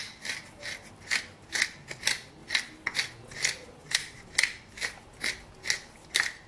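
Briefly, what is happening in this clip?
Wooden pepper mill grinding peppercorns: one short twist.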